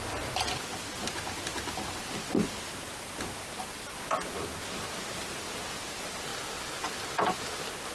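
A few sparse, light clicks and knocks of metal tooling being handled and set on the lathe, the loudest about two and a half seconds in and two more close together near the end.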